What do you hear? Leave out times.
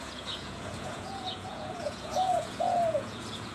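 Spotted dove cooing.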